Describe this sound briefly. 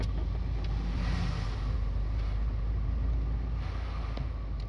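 Heavy truck's diesel engine pulling steadily up a long climb, heard from inside the cab along with road noise.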